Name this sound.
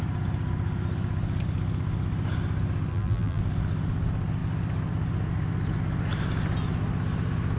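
motor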